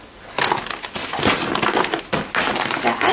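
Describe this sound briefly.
Clear plastic zippered toiletry pouches crinkling and rustling as they are pushed into a hard-shell suitcase and the fabric packing cubes around them are shifted, a string of short sharp crackles and rustles.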